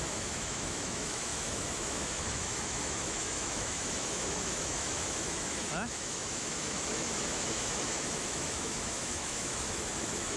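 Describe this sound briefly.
Steady rushing of white water in a boulder-filled river gorge, with wind buffeting the microphone.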